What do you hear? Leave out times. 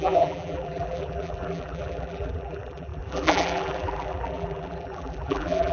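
Squash rally.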